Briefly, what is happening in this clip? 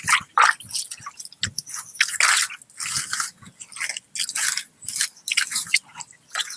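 A bare hand digging into a waterlogged crab burrow: irregular wet squelches of mud and crunches of grass roots being pulled apart.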